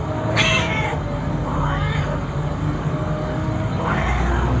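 Cats yowling during mating: three drawn-out cries, the later two rising and falling in pitch, over a steady low hum.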